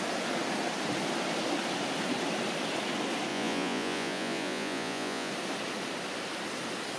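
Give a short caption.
A fast-flowing river running high with snowmelt.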